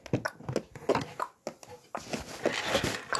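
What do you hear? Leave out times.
Plastic Lego pieces being handled and pressed together.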